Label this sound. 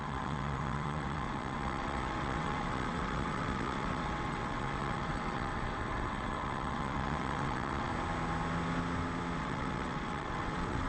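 RC airplane motor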